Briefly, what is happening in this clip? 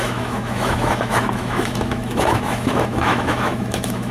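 A fabric car-seat organizer being put together by hand: scattered rustles, taps and knocks as stiff panels are handled and fitted into it.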